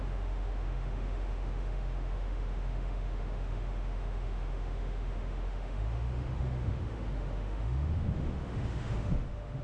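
Steady rush of river water and wind noise over the low hum of an off-road vehicle's engine idling. The engine note shifts about six seconds in, and a brief louder rush comes near the end.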